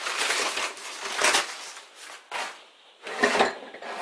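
Crumpled old wrapping paper being crinkled and rustled by hand, in several bursts, with a short handling knock about three and a half seconds in.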